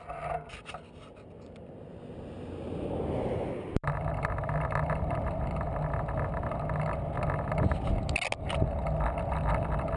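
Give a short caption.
Wind rushing over a bicycle-mounted camera's microphone, with tyre noise on the asphalt.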